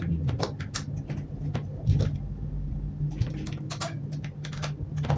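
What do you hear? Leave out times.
Small brush scrubbing the inner side of a Wahl clipper's steel blade set: irregular scratchy strokes and clicks.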